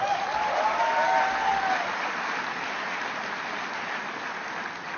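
Large audience in an auditorium applauding, the clapping slowly dying down.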